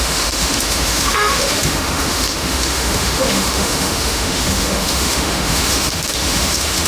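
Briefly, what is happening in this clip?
Potato fries sizzling in a small frying pan heated by a bed of burning matchsticks: a steady hiss dotted with fine crackles.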